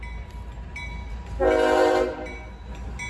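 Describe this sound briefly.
CSX freight locomotive's air horn blowing for a grade crossing: a long blast, a short one.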